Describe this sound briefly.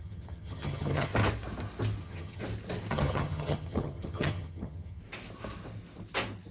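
Short, scattered scratching strokes of a drawing tool on paper as hatching is laid into a sketch, over a faint low hum.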